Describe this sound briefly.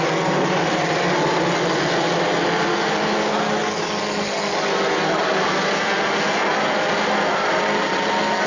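Engines of several Bomber-class stock cars racing together on an oval track, their pitch rising and falling as the drivers get on and off the throttle.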